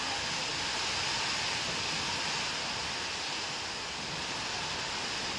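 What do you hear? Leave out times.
Heavy rain pouring down in strong gusty wind, a steady dense hiss.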